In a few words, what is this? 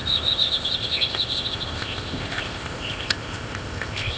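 bird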